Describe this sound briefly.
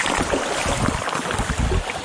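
Shallow river running over stones in a riffle, close to the microphone.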